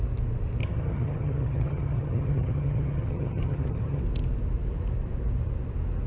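A steady low rumble, with a few faint light clicks from a spinning rod and reel being handled.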